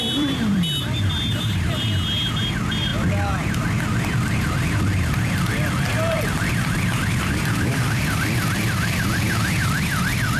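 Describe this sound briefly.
Many sport motorcycles revving their engines again and again, their pitch sweeping up and down in overlapping waves.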